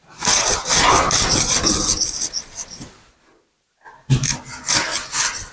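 Broom bristles scrubbing and scraping against the steel at the top corner of a shipping container, clearing off the mud that barn swallows have started building into a nest: two spells of quick scratchy strokes with a short pause between them.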